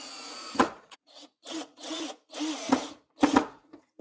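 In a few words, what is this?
drill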